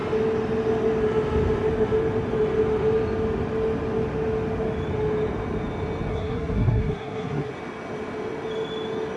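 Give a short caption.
KTX high-speed train pulling out of the station.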